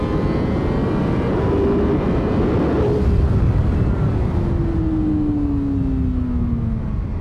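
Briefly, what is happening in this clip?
2021 Honda Fireblade SP's inline-four engine at track speed, heard onboard: the engine note rises.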